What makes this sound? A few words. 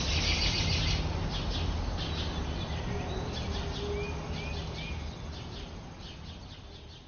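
birds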